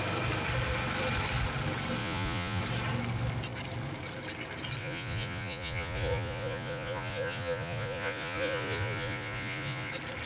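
Chicken-feet adobo in thick coconut-milk sauce simmering in a wok: a steady bubbling hiss, with small pops that grow more frequent from about four seconds in.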